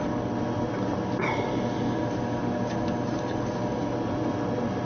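Steady mechanical hum filling the room, with one brief rising squeak about one and a half seconds in.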